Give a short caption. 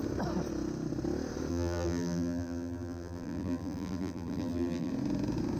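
Yamaha Serow 225 trail bike's single-cylinder four-stroke engine running under way, its revs rising and falling as the throttle is opened and closed on a rough dirt track.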